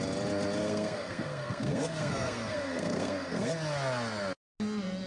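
Small youth motocross bike's two-stroke engine revving, its pitch sinking and climbing with several sharp throttle blips. It cuts off suddenly about four and a half seconds in.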